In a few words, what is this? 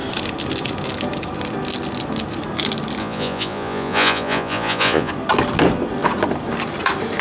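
kitchen handling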